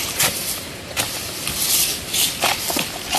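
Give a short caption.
Oil palm fronds being pruned with a pole-mounted chisel (tombak sawit): a series of sharp, irregular chopping strikes against the frond bases, mixed with the rustle of the fronds.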